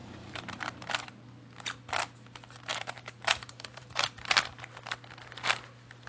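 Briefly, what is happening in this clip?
3x3 Rubik's cube being turned by hand: quick bursts of plastic clicking and clacking as the layers are twisted, with short pauses between the bursts.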